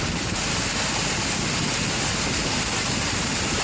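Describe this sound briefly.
Steady rush of water and wind noise on the microphone from a moving boat.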